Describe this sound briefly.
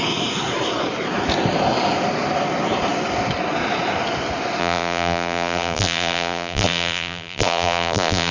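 Consumer firework cake going off.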